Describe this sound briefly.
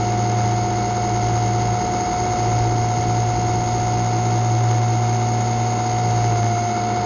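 Multirotor drone's electric motors and propellers running with a steady whine, picked up by its own on-board camera.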